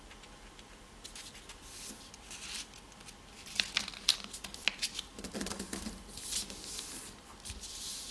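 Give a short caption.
A sheet of white paper being folded by hand into a paper airplane: irregular rustling, with crisp clicks and scrapes as fingers press and run along the creases.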